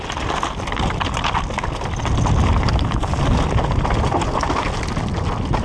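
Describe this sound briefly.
Downhill mountain bike clattering over a rocky trail: tyres crunching on loose stones, with a constant, irregular rattle and knocking from the bike.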